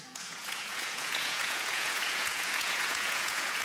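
Audience applauding, many hands clapping at once, fading in over the first second and then holding steady.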